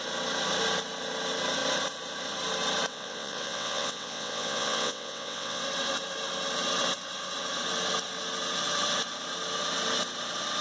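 Clausing 5914 lathe running, its motor and Reeves variable-speed belt drive giving a steady mechanical hum. The sound swells and drops sharply about once a second while a hand-operated hydraulic pump pushes pressure into the variable-speed drive to shift the belt.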